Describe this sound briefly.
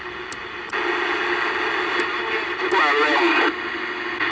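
Vintage EF Johnson Messenger 123 CB radio receiving on its speaker.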